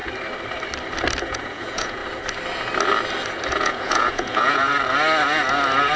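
Small 50cc two-stroke motocross bike engine racing over a rough dirt track, heard from the bike itself. From about halfway its pitch wavers quickly up and down as the throttle is worked, with a few sharp knocks scattered through.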